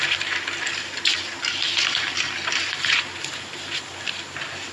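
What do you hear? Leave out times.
Scattered applause from a crowd: a dense patter of many hand claps that swells and fades.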